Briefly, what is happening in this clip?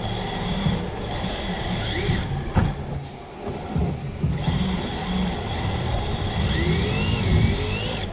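Redcat RDS rear-wheel-drive RC drift car heard from its own onboard camera, its electric motor whining up in pitch again and again under throttle over a low rumble of chassis and tyres on the concrete. The sound drops away briefly a few times as the throttle comes off.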